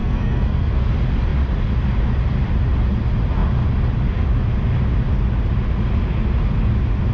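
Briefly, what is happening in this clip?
Tohoku Shinkansen train running at speed, heard from inside the passenger car: a steady, unchanging low rumble with a rushing hiss over it.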